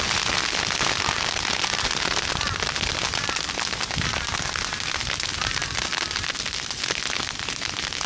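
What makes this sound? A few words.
fire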